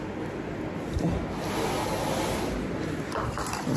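Rubbing and rustling noise, with a short knock about a second in and another near the end.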